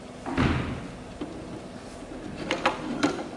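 Magic lantern slide being changed by hand: a sliding thud under half a second in, then four sharp clicks and knocks near the end as the next square slide is pushed into the lantern.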